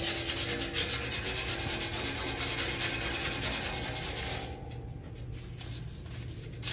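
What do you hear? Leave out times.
A strip of abrasive cloth is drawn quickly back and forth around a metal tube of the cart frame, shoe-shine fashion, scrubbing scale off the steel before powder coating.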